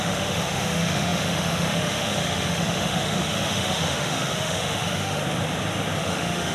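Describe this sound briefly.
Floodwater rushing over a submerged causeway, with the steady low drone of motorcycle engines as the bikes ride through the water.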